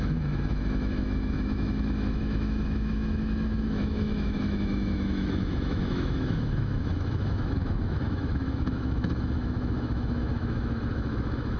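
Kawasaki Ninja 250's parallel-twin engine running while the motorcycle is ridden on the road, with wind rushing over the microphone. The engine note holds mostly steady and dips once about six and a half seconds in.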